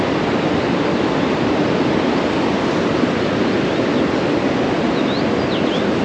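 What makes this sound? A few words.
ambient noise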